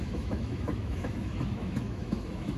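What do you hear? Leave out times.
Empty intermodal double-stack well cars of a freight train rolling past, their steel wheels running steadily over the rails.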